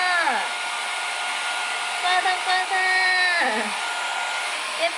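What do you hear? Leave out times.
Hand-held hair dryer blowing steadily on a cat's fur, a loud airy rush with a faint motor whine.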